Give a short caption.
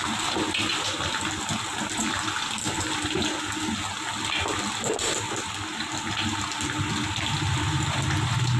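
Egg frying in hot oil in a frying pan.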